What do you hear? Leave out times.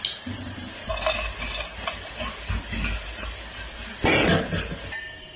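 Hot oil sizzling in a metal frying pan as fried onion pakoras are lifted out with a wire skimmer.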